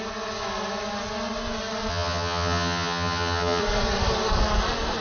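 Small quadcopter drone (DJI Mavic Air 2) hovering close by as it comes in to land, its propellers giving a steady, many-toned buzzing whine. Gusty rumbling from the rotor downwash on the microphone grows about halfway through. Near the end the whine drops, with a thump.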